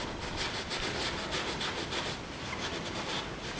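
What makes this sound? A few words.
paper towel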